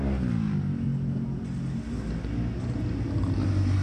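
A motor vehicle engine running steadily, its pitch dropping during the first second and then holding, a little louder near the end.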